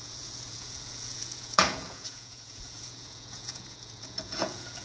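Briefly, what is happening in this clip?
A slice of egg-free French toast steadily sizzling as it fries in vegan butter in a ceramic nonstick pan. A few short knocks break the sizzle.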